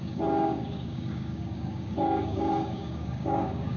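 Air horn of a GE ES44AC diesel locomotive sounding four short blasts: one under half a second in, a close pair just past the middle, and one more near the end. A steady low rumble of the approaching train runs underneath.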